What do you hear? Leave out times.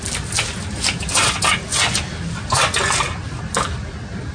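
Foil wrapper of a Kinder Surprise chocolate egg crinkling in a run of short crackles as it is peeled off.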